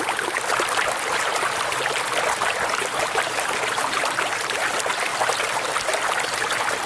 Field recording of a river in Norway. Taken with a zoom h4 recorder.